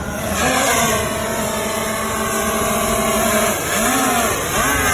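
Quadcopter drone hovering close by, a steady propeller whine that swells and bends up and down in pitch about three times as its motors change speed.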